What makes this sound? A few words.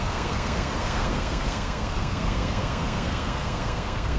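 lake waves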